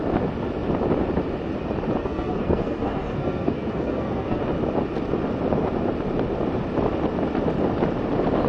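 Wind rushing over the microphone as it travels along an open road, a steady noise with the sound of the moving vehicle beneath it.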